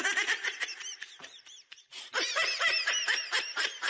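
A person laughing in quick, breathy bursts. One run starts right away and trails off, and a second, louder run begins about halfway through.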